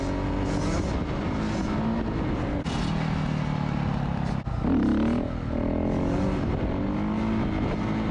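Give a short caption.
Dirt bike engine revving, its pitch rising and falling as the throttle opens and closes.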